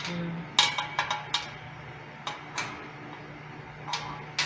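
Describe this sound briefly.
Irregular light metallic clicks and taps as a small wrench and Allen key work a bolt and nut on a steel futon frame bracket.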